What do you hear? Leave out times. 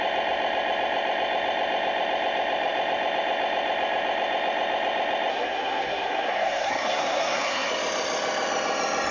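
1/14-scale RC construction machine running, its simulated diesel engine idling steadily.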